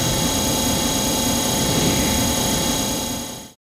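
A drill running at full speed: a steady high whine over a rushing noise, fading out about three and a half seconds in.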